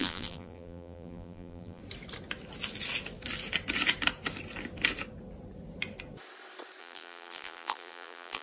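Handling noise from gloved hands setting out a plastic bottle and a small glass dish on a fabric mat: rustling and light clicks, busiest in the middle, then only a few scattered ticks.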